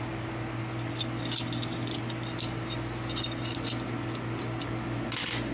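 Stainless steel multi-tool being handled: scattered metallic clicks and clinks as its folding tools and pliers are moved, with a louder cluster of clicks near the end. A steady low hum runs underneath.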